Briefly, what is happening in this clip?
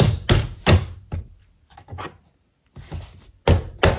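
The plastic trim panel of a 2020 Toyota Corolla rear door being pressed and pushed back onto the door by hand, making many dull thunks and knocks as it seats. The knocks are softer.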